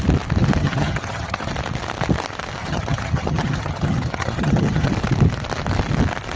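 Rain falling steadily, with many small pattering drop hits, and wind rumbling on the microphone in gusts near the start and end.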